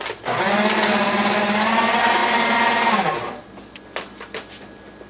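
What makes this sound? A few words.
paper shredder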